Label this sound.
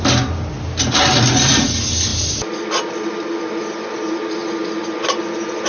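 angle grinder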